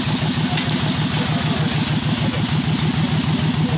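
Motorcycle engine idling steadily with a rapid, even beat.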